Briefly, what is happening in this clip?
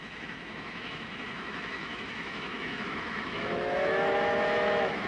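JNR C62 steam locomotive under way.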